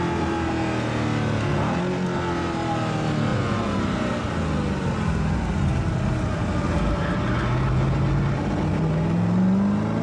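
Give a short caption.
Koenigsegg Agera RS's twin-turbo V8, heard from inside the cabin.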